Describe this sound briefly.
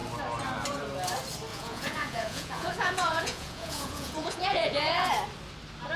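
Spoons and serving utensils clinking against ceramic plates and bowls, with plastic bags handled, over several people's voices.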